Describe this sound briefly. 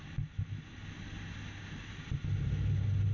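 Steady drone of a skydiving jump plane's engines and airflow heard from inside the cabin.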